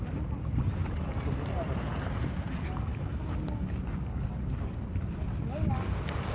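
Wind rumbling on the microphone under a faint murmur of distant crowd voices, with a single sharp thump about five and a half seconds in.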